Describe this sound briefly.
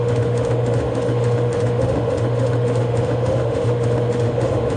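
Domestic sewing machine stitching a straight seam at a steady speed: a rapid, even needle ticking over a low motor hum.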